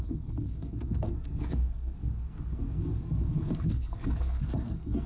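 Low steady rumble of water and wind around a kayak, with scattered light knocks and clicks as a landing net, lure and fishing gear are handled.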